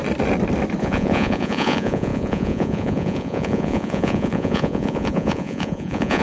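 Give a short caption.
Steady rolling rumble and rattle of an unpowered gravity scooter's wheels and frame on asphalt as it coasts downhill, with frequent small knocks.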